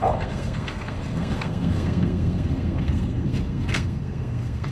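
Wind buffeting the microphone: a steady low rumble, with a few faint knocks.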